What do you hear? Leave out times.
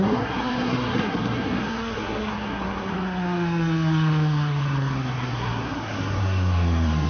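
Hyundai Genesis Coupe 3.8 V6 with headers, test pipes and a catback exhaust that keeps its mufflers.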